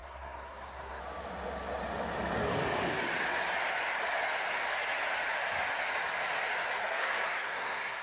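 PKP Intercity passenger train hauled by an EP09 electric locomotive passing at speed, its wheels running on the rails. The noise builds as the locomotive goes by about three seconds in, stays loud and steady while the coaches roll past, and falls away near the end.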